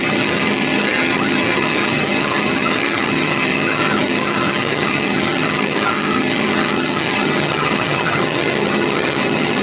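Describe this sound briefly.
Electric bench buffing motor running steadily with a constant hum, its red buffing wheel polishing a plastic car headlight lens pressed against it.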